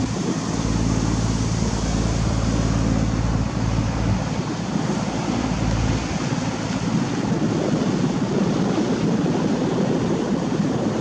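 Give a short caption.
A boat's engine running steadily while underway, with water washing along the hull and wind buffeting the microphone in gusts.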